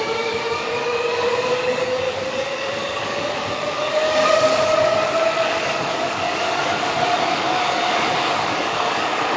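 Tokyo Metro 16000-series train running alongside the platform, its traction motors giving a whine that climbs steadily in pitch as the train gathers speed, over a rush of wheel and track noise. A brief hiss rises about halfway through.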